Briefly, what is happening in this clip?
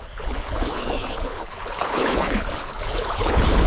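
Wind buffeting the microphone with a low rumble, over the rush of stream water.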